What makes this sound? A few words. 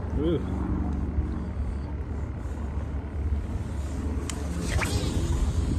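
boat motor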